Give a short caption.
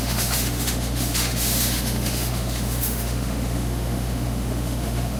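A steady low electrical hum.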